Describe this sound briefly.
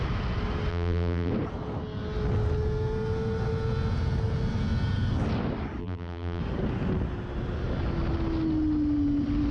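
Sport motorcycle engine running steadily at highway speed under a loud wind roar.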